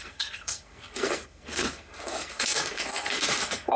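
Crisps being crunched while eaten, a run of short irregular crackles, with the crisp packet rustling. A brief voice sound near the end.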